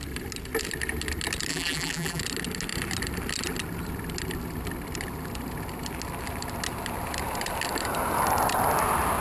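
Riding noise from a bicycle on cracked asphalt: steady low road rumble and wind on the microphone, with many small clicks and rattles from the bike over the bumps. Near the end the tyre noise of an oncoming car swells.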